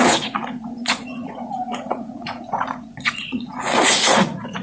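Noodles in chilli oil sauce slurped into the mouth twice: a short slurp at the start and a longer one about three and a half seconds in, with small wet mouth clicks between.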